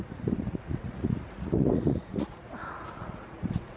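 Irregular footsteps and handling rumble from a handheld camera carried while walking off a paved path onto grass, with wind on the microphone.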